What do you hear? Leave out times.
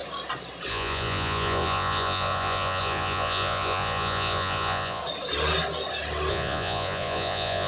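Mahindra 575 DI tractor's four-cylinder diesel engine running hard while hauling a heavily loaded sugarcane trolley, the tractor stuck in cane trash. The engine note sags and climbs back up several times as the driver works the throttle.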